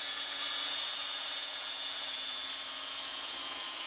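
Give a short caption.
Milwaukee FUEL cordless circular saw cutting through a composite cabinet panel.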